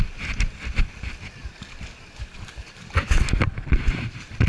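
Footsteps wading through knee-deep muddy water: irregular sloshing and splashing, with heavier splashes about two and a half to four seconds in. Voices can be heard faintly in the background.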